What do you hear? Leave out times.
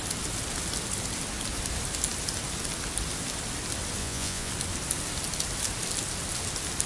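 Steady rain falling, with a dense patter of individual drops over a low rumble.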